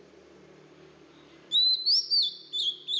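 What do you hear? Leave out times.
Oriental magpie-robin singing.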